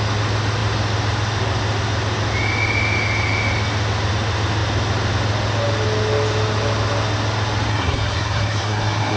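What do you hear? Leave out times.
HOT7000-series diesel railcar idling with a steady low engine hum.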